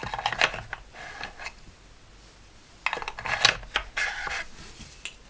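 Small wooden drawers of a bandsaw box being handled and slid into their slots: wood rubbing and scraping on wood with light knocks, in two short spells.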